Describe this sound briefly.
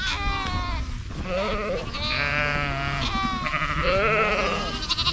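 A flock of sheep and lambs bleating, many wavering calls overlapping one another without a break, high lamb bleats mixed with lower ones.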